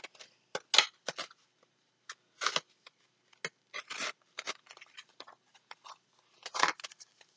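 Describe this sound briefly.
Stiff cardstock being folded and creased by hand into a small pop-up tent calendar.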